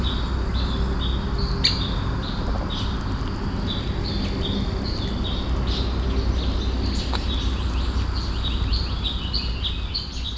Shuishang Ln., 桃米里, Puli Township - Birds sound
Bird sounds, in the woods
Nantou County, Puli Township, 水上巷, 19 April 2016, 07:04